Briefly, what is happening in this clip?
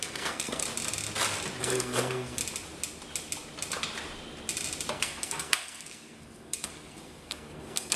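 White plastic Stormtrooper armour plates (the abdomen front and back plate) clattering and knocking as they are handled and strapped on, with many irregular clicks and rattles of the straps and fittings.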